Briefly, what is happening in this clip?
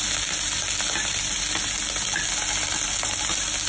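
Chopped vegetables (bell peppers, onions, broccoli, corn) sizzling steadily in a little hot oil in a nonstick pan, with light clicks and scrapes of a spatula stirring them.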